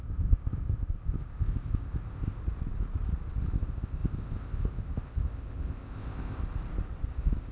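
Wind buffeting the GoPro's microphone on a moving Harley-Davidson Street 500, a dense low rumble with uneven gusts, with the motorcycle's V-twin running underneath.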